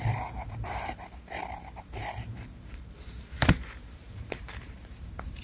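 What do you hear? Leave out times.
Staedtler pencil drawing lines across paper: a run of short, faint scratching strokes.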